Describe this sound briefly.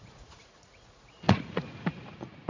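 Footsteps crunching on dry leaves and rock.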